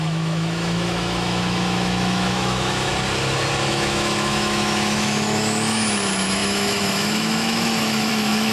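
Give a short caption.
International super stock pulling tractor's turbocharged diesel engine running at full throttle under load as it pulls the sled.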